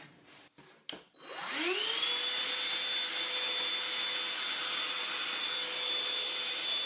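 Black+Decker 20-volt MAX Lithium Pivot cordless handheld vacuum switched on about a second in. Its motor spins up with a rising whine, then runs at a steady high whine with a rush of air.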